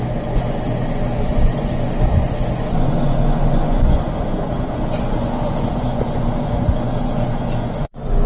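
Diesel engine of a DAF crane lorry running steadily, powering its lorry-mounted crane, with a few light knocks. After a sudden break about seven and a half seconds in it runs louder, with a steady higher whine.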